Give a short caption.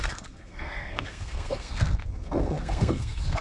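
Wind buffeting the microphone, with water lapping against the hull of a small wooden boat, as a heavy rumble that rises and falls unevenly.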